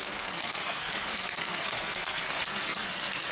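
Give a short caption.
Steady rain: an even hiss with many small drop ticks scattered through it.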